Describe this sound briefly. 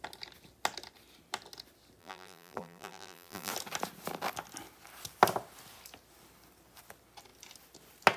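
A cat's claws scratching and scraping on cardboard as it rolls and bats at a toy mouse.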